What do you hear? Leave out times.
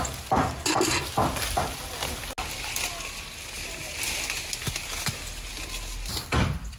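Quince tree branches and leaves rustling as the fruit is picked by hand.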